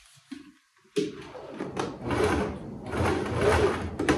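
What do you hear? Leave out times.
Sewing machine stitching a seam through thick coat fabric and pocket lining.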